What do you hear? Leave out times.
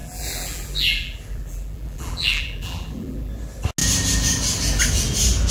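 Rose-ringed parakeet giving a series of short, sharp calls with quick pitch glides.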